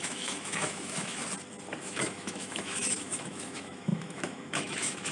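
Thick paper book dust jackets and hardback books being handled: soft paper rustling with a few light taps and clicks, two of them sharper.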